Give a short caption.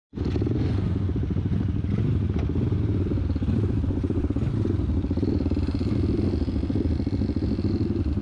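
Trail motorcycle engine running as it is ridden, a dense, steady rumble that shifts irregularly.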